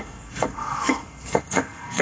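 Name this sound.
knife chopping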